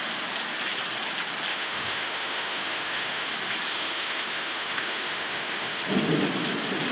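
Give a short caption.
Heavy rain pouring straight down onto a concrete patio and lawn, a steady dense hiss.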